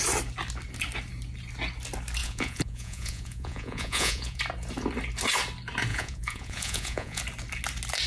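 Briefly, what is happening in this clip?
Close-up eating of a seafood boil: irregular crunching and cracking of Dungeness crab shell and corn, with chewing and the crinkle of plastic gloves.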